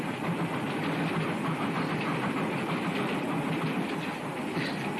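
Passenger train carriage running along the rails: a steady rumble with clatter from the wheels.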